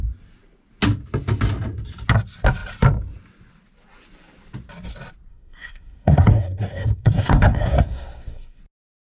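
Hand work on a wooden board: irregular knocks and scraping or rubbing strokes in bursts, which cut off suddenly near the end.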